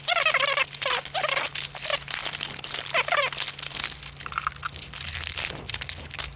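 Hands working open a spinnerbait's plastic and cardboard retail package: crinkling, crackling and scattered sharp clicks, with short squeaky chirps in the first half or so.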